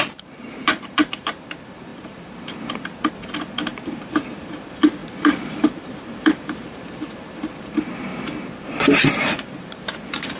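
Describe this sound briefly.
Small screwdriver clicking and scraping on a tiny screw in a plastic-and-metal model kit frame as a wrongly fitted screw is worked back out.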